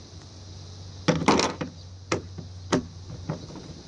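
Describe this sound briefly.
Hand screwdriver turning screws out of a plastic ice chest lid hinge: runs of small clicks and scrapes, broken by a few louder knocks and taps as the tool and hinge are handled.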